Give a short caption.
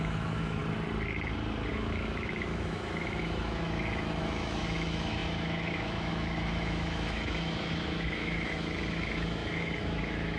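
Frogs in flooded rice paddies calling in a chorus of short, rapidly repeated croaks, over a steady low hum.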